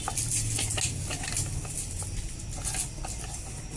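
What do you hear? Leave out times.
Scattered light taps and scrapes of a stainless steel mixer-grinder jar against a steel plate as ground coconut is shaken out of it.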